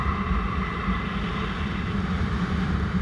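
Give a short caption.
Paramotor engine and propeller running steadily, with the rush of air over the microphone.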